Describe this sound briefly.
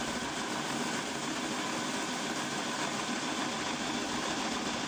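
Tractor engine running alongside grain-handling machinery as tipping trailers unload barley at the grain store.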